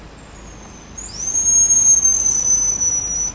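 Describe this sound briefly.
Thin, high hazel grouse whistles.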